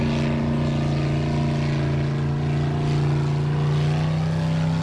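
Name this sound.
racing engine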